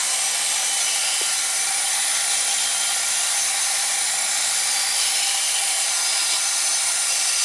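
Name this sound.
band saw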